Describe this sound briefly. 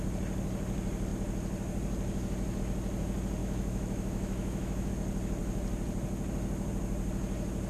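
A sailboat's auxiliary engine running at a steady speed, a constant hum with a low rumble beneath it.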